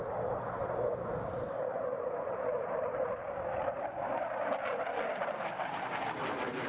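Jet noise from a JF-17 Thunder's single Klimov RD-93 turbofan as the fighter flies its display: a steady rushing sound. About four seconds in it turns harsher and crackling, with a tone gliding down in pitch as the jet passes.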